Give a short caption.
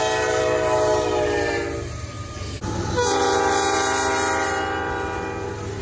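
Diesel freight locomotives passing: a heavy engine rumble.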